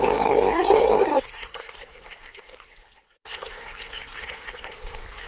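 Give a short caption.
Running water, a steady rushing trickle.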